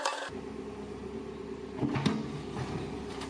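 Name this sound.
telehandler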